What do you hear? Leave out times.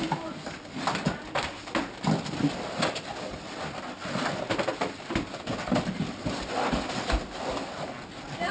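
A large cardboard box being tilted, shaken and handled so its contents slide out: irregular scraping, rustling and knocks of cardboard, with one sharp knock.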